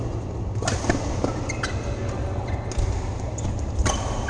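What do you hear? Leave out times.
Badminton rackets striking shuttlecocks in rallies.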